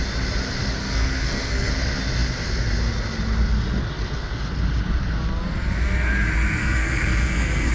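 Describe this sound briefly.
Snowmobile engine running as the sled travels along a trail, its pitch sliding up and down with the throttle, under a steady low rumble of wind on the helmet microphone.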